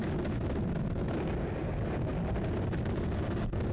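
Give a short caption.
Explosive demolition of high-rise tower blocks: a dense, continuous din of charges going off and concrete collapsing, loud enough to overload the microphone.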